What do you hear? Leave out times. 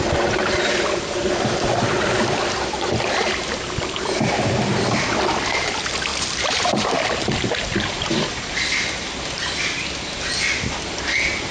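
Water sloshing and lapping around a small boat drifting on a creek, with scattered hollow knocks against the hull.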